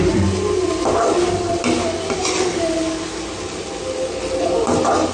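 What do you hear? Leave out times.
A perforated metal spatula stirring and scraping prawns in thick masala around a metal kadai, over a steady sizzle of the frying masala, with a few sharp clicks of the spatula striking the pan.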